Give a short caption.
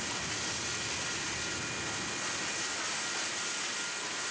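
Freight train of tank cars and hoppers rolling past at steady speed, its wheels rumbling on the rails.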